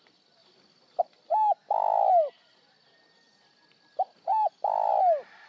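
Spotted dove cooing two phrases, each of two short notes followed by a longer note that falls away at its end.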